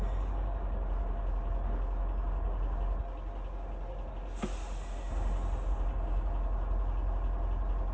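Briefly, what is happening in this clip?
Diesel engine of a Shacman F2000 heavy truck running under way, heard from inside the cab; its note sinks slowly.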